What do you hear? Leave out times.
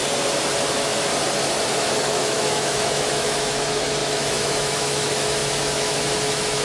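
NESCO high-pressure washer spraying continuously: a loud, steady hiss of the water jet with a steady hum underneath.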